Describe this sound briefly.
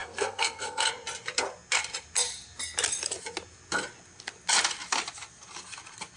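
Irregular light clicks, taps and clinks of a sheet-metal roof flashing piece being handled, marked against a wall corner and set down on asphalt shingles.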